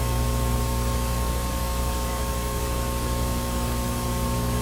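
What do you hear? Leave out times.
Steady electrical mains hum with a faint hiss, a low buzz made of several evenly spaced tones.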